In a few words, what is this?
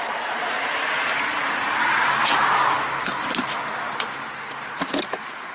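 tool box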